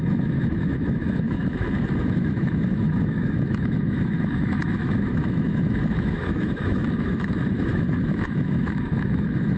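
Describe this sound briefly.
Adventure motorcycle engine running at a steady cruising pace, heard from a camera mounted on the bike, with a constant low rumble of wind and road noise mixed in. No revving up or down.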